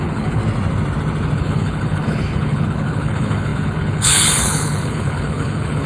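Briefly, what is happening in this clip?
School bus diesel engine running at low speed with its engine cooling fan engaged, a steady drone as the bus creeps forward.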